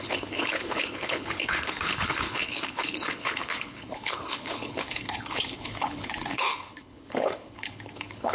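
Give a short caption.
Close-miked wet chewing of soup dumplings (xiaolongbao): dense, sticky mouth clicks and smacks, with brief liquid slurps.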